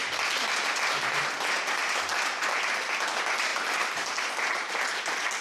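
A small audience applauding, a dense patter of hand claps that dies away near the end.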